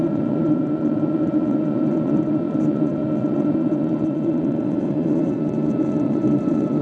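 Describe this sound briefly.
Steady in-flight cabin noise of a Boeing 757-200 airliner: the deep drone of the jet engines and rushing air, with a few faint steady tones above it that shift slightly in pitch.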